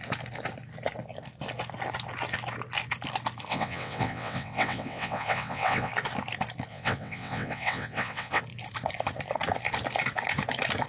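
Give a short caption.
Short-muzzled dog eating a soft meal of chicken, rice and vegetables from a plastic container, close up.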